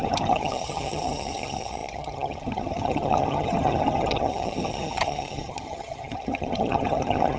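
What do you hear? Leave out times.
Scuba diver breathing underwater through a regulator.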